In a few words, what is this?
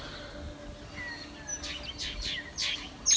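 birds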